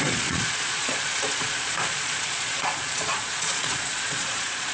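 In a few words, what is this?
frying pan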